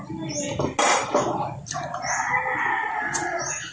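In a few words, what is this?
rooster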